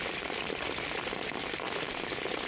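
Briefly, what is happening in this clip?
Steady rain with many distinct drop impacts.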